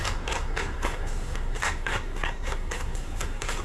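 A deck of tarot cards being shuffled by hand: a run of short, irregular card clicks and flicks, with one sharper snap a little before two seconds in.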